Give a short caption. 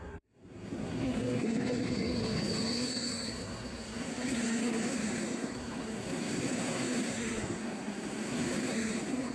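Intercity passenger train passing close by at speed.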